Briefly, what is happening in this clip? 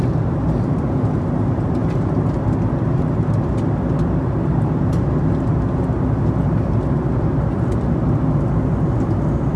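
Steady cabin noise of a Boeing 737-8 MAX in flight: a low, even rush of airflow and engine hum from its CFM LEAP-1B turbofans, with faint steady tones under it.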